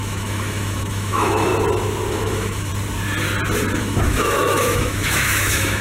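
A man breathing hard and puffing out several heavy breaths, winded from a set of push-ups. A short low thump about three and a half seconds in, as his knees come down on the exercise mat.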